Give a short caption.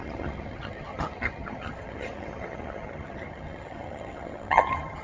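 Two small dogs play-fighting.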